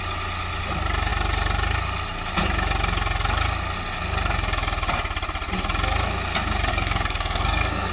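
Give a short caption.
Tractor diesel engine running continuously.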